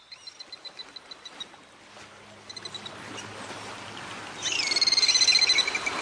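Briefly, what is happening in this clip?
Dolphin whistles and clicks recorded underwater.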